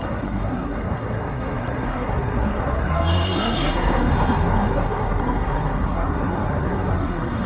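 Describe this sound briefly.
Jet engines of an approaching Boeing 737-900ER on final approach.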